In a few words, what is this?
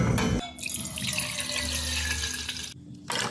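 running water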